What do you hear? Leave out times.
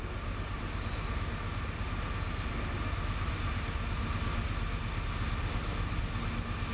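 Several diesel-electric locomotives leading a CSX coal train approach and pass close by. Their engine rumble grows steadily louder as they draw near.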